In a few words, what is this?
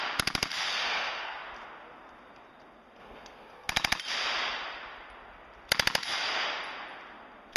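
submachine gun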